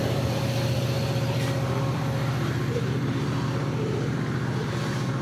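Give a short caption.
A railway locomotive's engine running steadily with a low hum.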